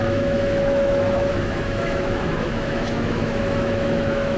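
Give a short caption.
Steady room hum with a constant mid-pitched whine, consistent with the electric wall fans running in the dining hall.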